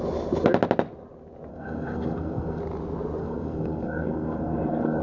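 A short burst of automatic gunfire about half a second in: five shots in about a third of a second, over a steady low hum.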